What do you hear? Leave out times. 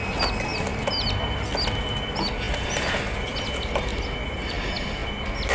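Budgerigars chirping and chattering in many short calls.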